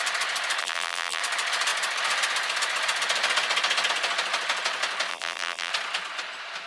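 Hino J08C diesel engine running with a rapid, even metallic tak-tak knock that grows quieter near the end. The knock is loudest at the number one cylinder and is the sign of a piston broken at its crown there.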